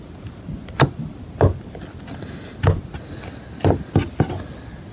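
Glossy slime being pressed and poked by hand, giving about six sharp clicking pops spread over a few seconds, the crunchy sound of air pockets squeezed out of the slime.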